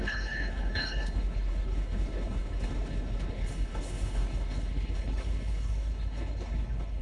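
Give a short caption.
Diesel locomotive's air horn sounding for a grade crossing.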